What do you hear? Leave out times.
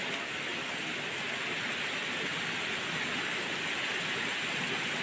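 Steady rush of flowing river water, an even hiss that holds level without a break.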